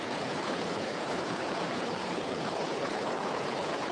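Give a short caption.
Steady rushing noise of a mountain bike ridden fast downhill on a gravel trail: tyres rolling over the gravel, mixed with wind on the bike-mounted camera's microphone.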